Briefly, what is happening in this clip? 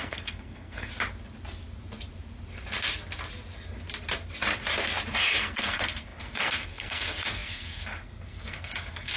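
Protective plastic film being peeled off the underside of a new MacBook Pro, crinkling and rustling, with sharp clicks and taps as the aluminium laptop is handled.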